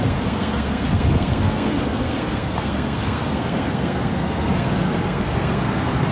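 Steady low rumble of outdoor street noise, with wind buffeting the phone's microphone as it is carried along.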